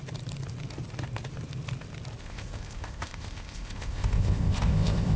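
Wood fire crackling in a stove's open firebox, with many small sharp snaps. About three and a half seconds in, a low steady hum comes up beneath it.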